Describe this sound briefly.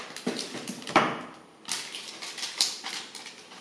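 Packaging being torn open and handled.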